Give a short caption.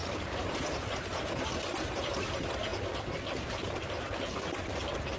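Vintage hit-and-miss stationary gas engines running.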